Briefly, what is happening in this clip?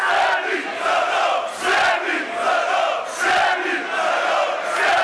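Large crowd of football fans chanting and singing together in loud, repeated phrases, with shouts rising over the mass of voices.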